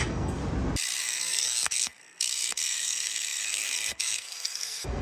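Angle grinder grinding cracks out of a forged steel Damascus billet: a hissing grind cut into short clips, with a brief break about two seconds in. The first second is a lower, rumbling shop noise.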